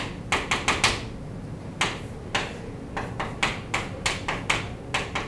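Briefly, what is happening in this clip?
Chalk writing on a blackboard.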